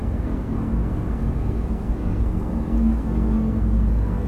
Lai, Pärnu, Pärnu maakond, Eesti - Inside the pipe of the concrete block
Inside the pipe of the concrete block. On the bank of the Pärnu river. Some children play nearby. Weather was quite stormy. Mic was placed in the pipe. Recorder: Zoom H6, MSH-6 mic capsule
11 October 2019